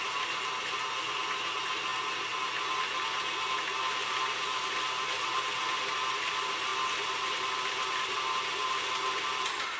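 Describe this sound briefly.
Electric tilt-head stand mixer running, beating a thick cream cheese dip mixture.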